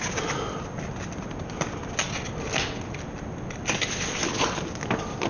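Paper booklets being handled and their pages leafed: a soft rustling with several short, crisp paper flicks.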